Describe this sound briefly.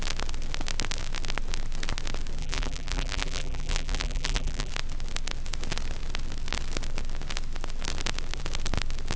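Vinyl record surface noise in a silent stretch of the groove: steady hiss dense with random crackles and clicks, over a low hum.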